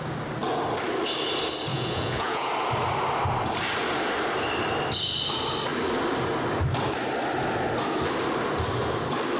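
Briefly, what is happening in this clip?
Squash rally on an indoor court: the ball repeatedly smacking off racquets and walls in sharp thuds, with short high squeaks of court shoes on the wooden floor.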